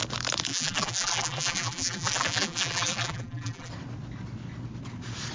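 Clear plastic wrap crinkling and tearing as it is peeled off a stack of trading cards, a busy crackle for about three seconds, then only faint handling.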